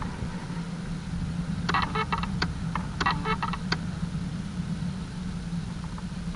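Steady low hum, with a quick run of sharp clicks and short buzzes between about one and a half and three and a half seconds in.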